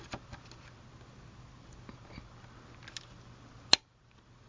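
Small clicks and creaks of a screwdriver turning the cam lock screw on a laptop's CPU socket to unlock the processor, with one sharp, louder click about three and a half seconds in.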